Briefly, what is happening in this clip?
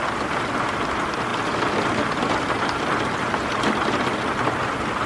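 Steady, faint rain falling, an even hiss without changes: the rain-sounds ambience laid under the narration.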